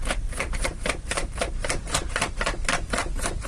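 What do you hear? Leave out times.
A tarot deck being shuffled by hand.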